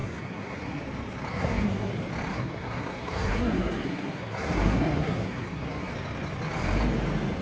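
Shacman H3000 tanker truck's diesel engine running as the truck moves slowly, a steady deep rumble that swells and eases about once a second.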